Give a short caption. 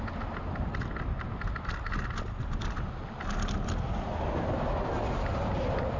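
Bicycle riding: a steady rumble of wind and tyre noise.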